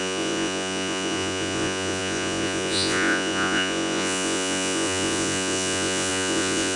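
CNC mill spindle running with a steady whine while an 8 mm stub drill cuts holes in 6082 aluminium plate, with a few short cutting noises about three seconds in. From about four seconds in, a hiss of flood coolant spraying onto the part joins in.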